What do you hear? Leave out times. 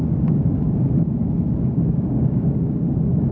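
Steady roar of an Airbus A330-200's engines and airflow, heard inside the cabin during the climb after takeoff.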